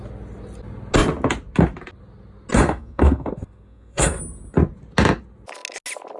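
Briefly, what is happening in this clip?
Electric drill boring into a clamped flat steel bar, switched on and off in repeated short bursts with a high, wavering whine. Before and after the drilling, a few sharp knocks of tools and metal set down on a wooden workbench.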